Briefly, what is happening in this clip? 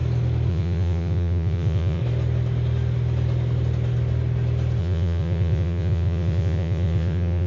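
An engine idling steadily close by.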